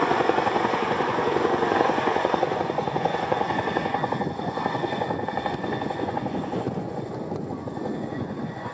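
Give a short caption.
Boeing CH-47F Chinook twin-rotor, twin-turbine helicopter flying low, its rotors beating in a fast, even rhythm over a steady high whine.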